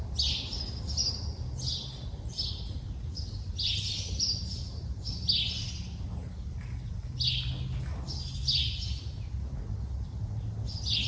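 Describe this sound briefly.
Small birds chirping, many short high calls in quick runs, over a faint low steady hum.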